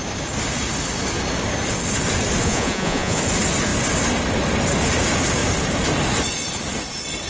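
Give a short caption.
CSX freight train of open-top hopper cars rolling past close by: steady wheel-on-rail noise with a high squeal from the wheels.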